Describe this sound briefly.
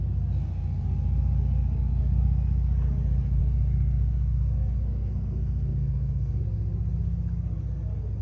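Steady low mechanical rumble with a deep hum, swelling and easing slightly but never stopping.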